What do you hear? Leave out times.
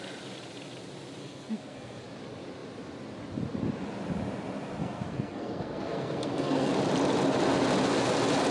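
Touchless automatic car wash spraying the car, heard from inside the cabin.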